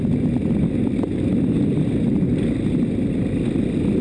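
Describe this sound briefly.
Loud, steady low rumble of a ride along a rough dirt track: wind on the microphone mixed with the vehicle's running and jolting noise.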